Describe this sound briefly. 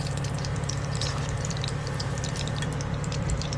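Hot oil crackling and popping in a nonstick frying pan as the last flour-dusted tilapia fillets are lifted out with a spatula, over a steady low hum.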